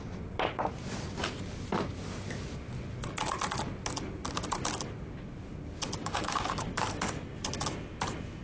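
Typing on a keyboard in quick bursts of key clicks, with a couple of single sharp knocks in the first two seconds.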